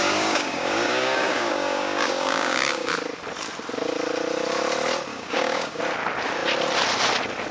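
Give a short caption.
Dirt bike engine idling with a few sharp clicks.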